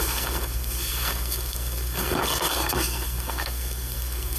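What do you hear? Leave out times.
Cardboard toy box handled and turned over in the hands.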